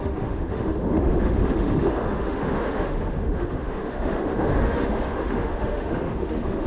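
Onewheel rolling fast over a dirt trail: a steady, loud rumble of tyre on ground, with wind on the microphone.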